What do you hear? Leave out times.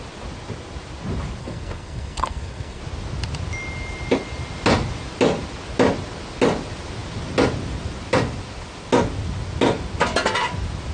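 Tool striking metal under the car.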